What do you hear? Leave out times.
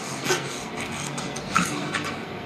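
Scissors cutting through printed fabric along a chalk-marked dart line.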